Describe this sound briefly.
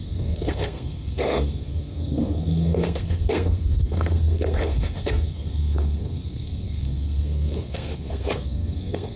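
A large kitchen knife cutting sheep liver into cubes.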